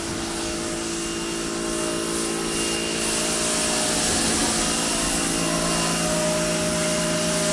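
Electric pressure washer running steadily, a motor hum under the broad hiss of its water spray.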